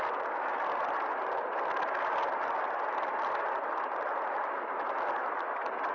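UH-60 Black Hawk helicopter flying overhead: a loud, steady rush of rotor and turbine noise.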